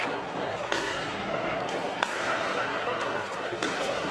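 Pickleball paddles striking a hard plastic ball and the ball bouncing: a handful of sharp, separate pops about a second apart over steady background noise.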